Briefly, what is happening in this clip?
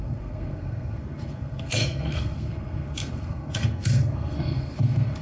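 A screwdriver tip clicking and tapping against the plastic top fitting of a water purifier filter cartridge: a handful of sharp, irregular plastic clicks.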